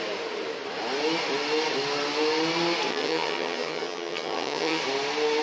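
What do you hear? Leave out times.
An engine revving up and down in repeated rising and falling sweeps, over a steady background hum.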